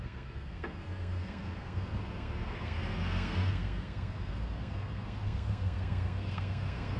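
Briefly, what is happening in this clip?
Steady low rumble of road traffic.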